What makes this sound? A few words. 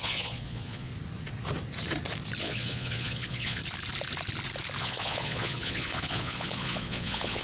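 muddy water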